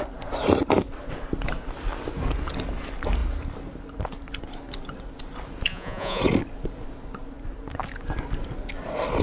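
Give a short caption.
Close-miked eating sounds: a person sipping and chewing thick lotus root starch paste with glutinous rice balls off a wooden spoon, with a few louder mouth noises spaced through. A faint steady hum sits underneath.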